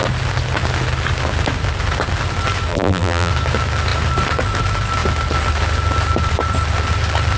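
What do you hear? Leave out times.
Heavy rain falling in woodland: irregular sharp taps of drops striking close by over a steady hiss and a low steady rumble.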